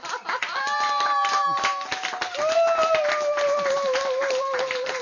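A small audience clapping, with long held, slowly falling voice calls ringing out over the applause.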